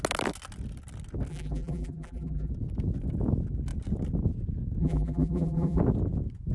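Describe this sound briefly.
Wind buffeting a phone's microphone outdoors: a heavy, uneven low rumble.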